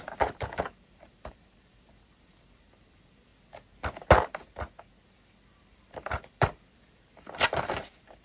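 Handling noise from a cardboard action-figure box with a clear plastic window as it is turned over in the hands: clusters of short taps, clicks and crinkles with quiet gaps between, the loudest knock about four seconds in.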